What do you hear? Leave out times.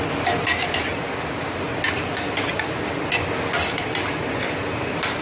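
A utensil stirring chicken and vegetables in a stainless steel pot, with many irregular clinks and knocks against the metal pot, over a steady sizzle of the food sautéing.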